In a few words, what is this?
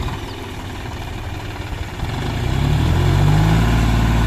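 tractor engine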